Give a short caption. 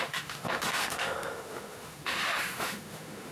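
Kittens pouncing and scrabbling on tatami mats while playing with a wand toy: irregular light taps, pats and thumps.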